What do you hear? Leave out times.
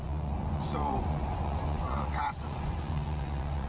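Steady low rumble of a car's engine and road noise heard from inside the cabin, with a voice talking at intervals over it.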